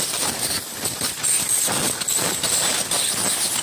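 Ultrasonic dental scaler working on a dog's teeth to remove tartar: a thin, steady high whine over a crackling, scratchy noise from the tip on the teeth. It cuts off suddenly at the end.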